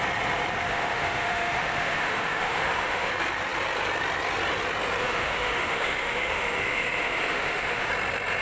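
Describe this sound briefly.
Intercity bus's rear-mounted diesel engine idling steadily.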